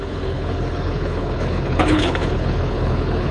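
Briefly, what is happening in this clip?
Komatsu HB 215 LC hybrid excavator running steadily, with its TMK MultiGrab M grapple knocking and scraping against granite boulders as it handles them, in several clusters of clatter.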